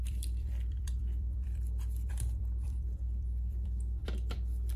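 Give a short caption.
Small metal repair clamps clicking and tapping as they are handled and fitted onto the edges of a phone, to hold its glued back glass cover in place. A steady low hum runs underneath.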